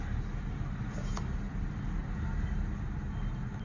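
Pencil drawn along a plastic ruler on paper, a soft scratching, over a steady low background rumble with a hum.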